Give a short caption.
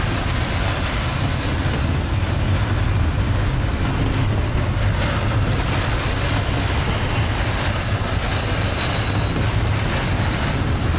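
Double-stack intermodal freight train's well cars rolling past at close range: a steady, loud rumble of steel wheels on the rails, with a run of clicks as the wheels pass over the track.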